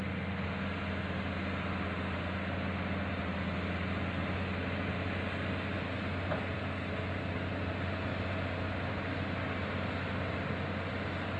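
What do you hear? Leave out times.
Diesel engine of a Hitachi hydraulic excavator running steadily under load as the machine works itself out of deep mud, with a few faint knocks.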